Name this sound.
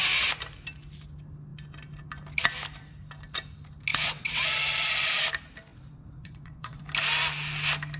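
power drill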